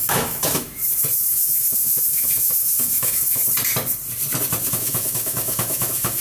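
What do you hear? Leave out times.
The blackened bottom of a steel cooking pot being scrubbed hard with a paste of baking soda, toothpaste, flour and vinegar, a fast rhythmic rasping rub. A few light knocks of the pot come first.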